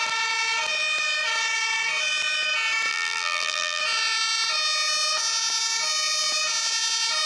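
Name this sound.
siren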